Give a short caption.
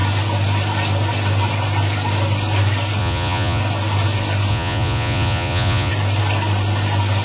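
Steady, even rushing hiss like running water, with a low steady hum underneath, unchanging throughout.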